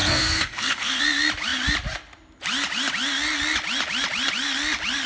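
Motor of a used Hitachi cordless driver running unloaded, its trigger pulsed in quick bursts. Each burst whines up and falls away, about three a second, with a short pause about one and a half seconds in.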